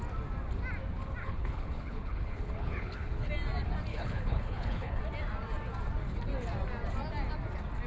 中山美術公園, Taipei City - Walking through the park
Walking through the park, Environmental sounds, Traffic Sound, Tourist, Clammy cloudy, Binaural recordings, Zoom H4n+ Soundman OKM II
10 February 2014, 15:51